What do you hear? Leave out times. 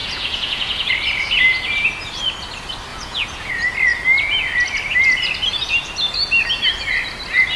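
Several songbirds singing together: a continuous chorus of overlapping chirps, short rising and falling whistles and rapid trills.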